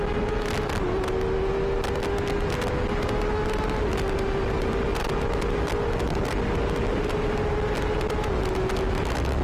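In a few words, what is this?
motorcycle engine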